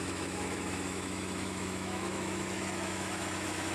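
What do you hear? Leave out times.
John Deere pulling tractor's engine running steadily at low speed, not under load.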